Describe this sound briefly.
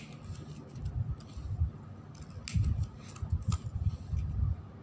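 Scissors snipping off the surplus ends of thin ribbon strips in a run of irregular, sharp snips, with low handling noise from the ribbon and hands between the cuts.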